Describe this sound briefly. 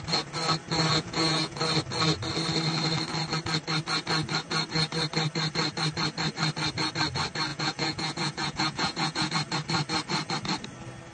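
Cordless brushless rotary tool spinning a long double-cut tungsten carbide burr, grinding the port of a Predator 212 aluminium cylinder head.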